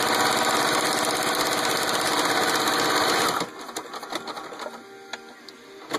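Serenade domestic sewing machine running fast and steadily, stitching a 1/4 inch seam through layers of cotton and ripstop fabric; it stops abruptly a little under three and a half seconds in, followed by a few light clicks and taps.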